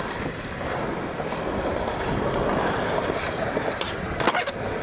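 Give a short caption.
Skateboard on Bones STF urethane wheels rolling steadily over pavement, with a few sharp clacks along the way.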